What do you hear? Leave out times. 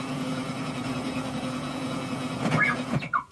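R2-D2 replica's dome motor, a small DC gearmotor, running steadily with a constant hum as it turns the dome through its slip ring.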